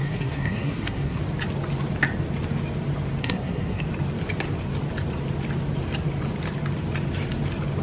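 Close chewing of mouthfuls of fried chicken sandwich, with scattered small crunchy clicks from the breading, over a steady low hum.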